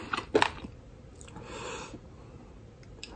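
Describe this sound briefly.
Close-miked biting and chewing of marinated Korean short ribs, eaten off the bone by hand: a steady run of irregular mouth clicks.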